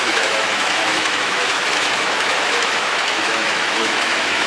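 Steady rushing hiss of an HO scale model passenger train rolling along the track, its metal wheels running on the rails.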